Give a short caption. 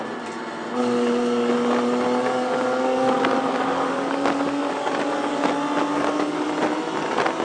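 1973 Datsun 240Z race car's 2.4-litre straight-six running hard, heard from inside the cockpit.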